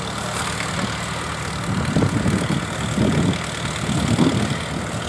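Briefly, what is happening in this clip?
International B-275 tractor's four-cylinder diesel engine running steadily while ploughing.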